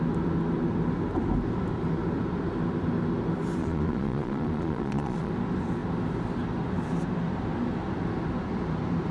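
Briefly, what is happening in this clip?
A car's steady engine hum and road noise heard from inside the cabin while cruising on a motorway.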